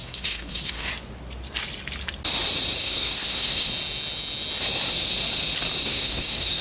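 Scraping and scuffing strokes of soil being dug and scooped. About two and a half seconds in, a loud, steady, high-pitched insect drone takes over, with a couple of light clicks as pieces of charcoal are handled.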